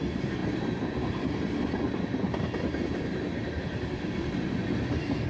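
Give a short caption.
Railroad tank cars rolling past close by: a steady rumble of steel wheels on the rails with a rapid clickety-clack over the rail joints.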